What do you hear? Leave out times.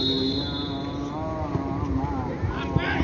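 Outdoor football-pitch sound: people calling and shouting across the field, over a steady low engine drone from a vehicle.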